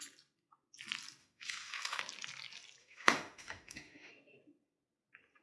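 Spoon mixing potato salad in a glass bowl: a few wet, squishing strokes through the mayonnaise-dressed potatoes, with one sharp knock about three seconds in.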